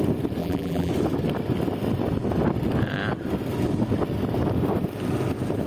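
Steady, loud rumble of wind buffeting the microphone outdoors, with no clear engine tone.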